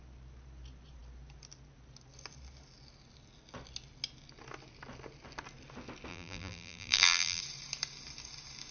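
A scissors snip at the balloon's neck, then faint handling clicks. About three quarters of the way through, foam begins hissing out of the cut balloon as it is squeezed, a steady hiss that carries on.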